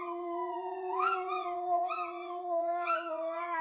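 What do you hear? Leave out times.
A husky and a pharaoh hound howling together.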